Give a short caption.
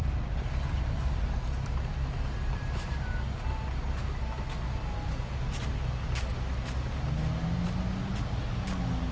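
Steady low rumble of road traffic on a city street at night.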